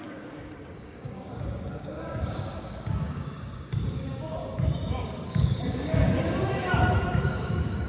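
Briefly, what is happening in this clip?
A basketball bouncing on the sports-hall floor during play, with players shouting calls to each other, all echoing in a large hall.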